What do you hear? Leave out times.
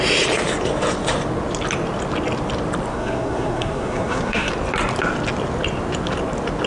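Close-miked eating sounds: chewing and biting on spicy seafood stew with mussels and rice.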